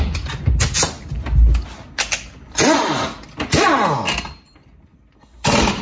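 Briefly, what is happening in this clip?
Impact wrench hammering on a nut of a Honda Dio scooter engine's transmission.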